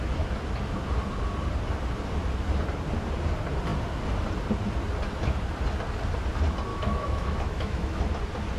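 Airport escalator running as it carries a rider down: a steady low mechanical rumble with a light rattle.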